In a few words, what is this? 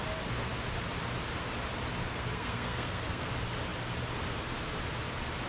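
rain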